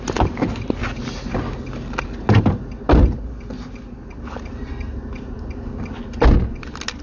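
Three dull thumps, two close together about two and two and a half seconds in and one more about six seconds in, with small knocks and a low steady rumble between them.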